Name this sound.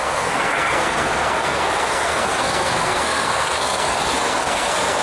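train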